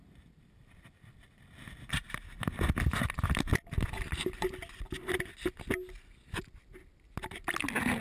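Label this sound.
water splashing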